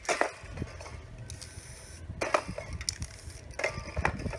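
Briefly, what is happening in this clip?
Aerosol spray-paint cans hissing in several short bursts.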